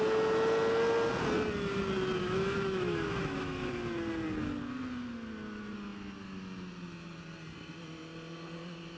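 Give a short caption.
BMW S1000RR's inline-four superbike engine at race pace.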